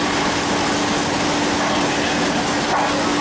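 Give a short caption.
Steam-powered circular sawmill running: a steady, loud mechanical din from the spinning head saw and its machinery, with a steady hum underneath it.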